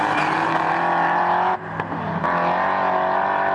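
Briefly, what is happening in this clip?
Muscle car V8 engines at full throttle.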